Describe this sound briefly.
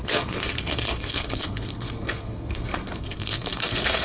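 Baseball card pack wrappers being torn open and crumpled by hand, one after another.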